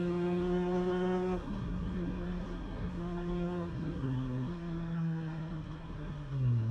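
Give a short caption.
2005 Renault Clio Trophy's 2.0-litre four-cylinder engine heard from inside the cabin while lapping a track.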